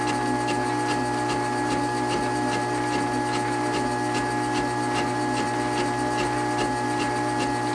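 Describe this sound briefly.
Benchtop metal lathe running with a steady motor and gear whine, its carbide-insert tool turning a metal workpiece.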